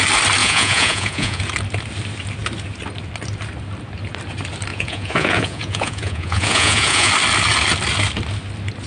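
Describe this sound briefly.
Kittens eating wet cat food off a plastic food bag: the plastic crinkles in three stretches, with a few sharp clicks in between.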